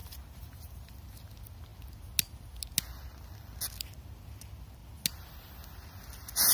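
A lighter clicking a few times, sharp single clicks spread over several seconds, as a firecracker's dead fuse is relit. Near the end, a short hiss as the fuse catches.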